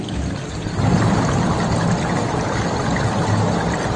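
Steady rushing background noise with a watery sound, a little louder from about a second in.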